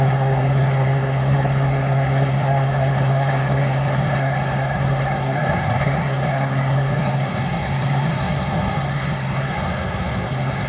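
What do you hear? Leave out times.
Farm tractor's diesel engine running steadily under load while pulling a hay tedder.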